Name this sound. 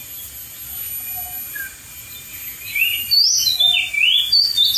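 magpie-robin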